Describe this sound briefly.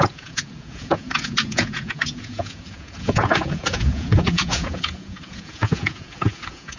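Irregular sharp clicks and snaps of a utility knife blade and pry tools working the seam of a plastic power bank case to crack it open.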